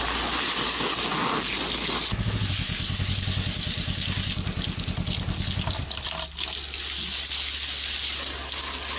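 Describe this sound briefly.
Garden-hose spray nozzle jetting water onto a mud-caked motorcycle's engine and front wheel: a rushing, splashing hiss that changes as the jet moves over metal and mud.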